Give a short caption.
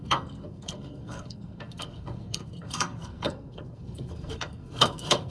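Steel trailer safety chain clinking, its hook clanking against the pickup's hitch receiver as it is hooked on: irregular metallic clicks.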